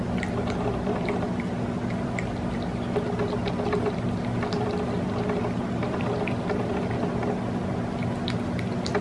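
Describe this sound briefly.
A cat lapping water from a glass bowl.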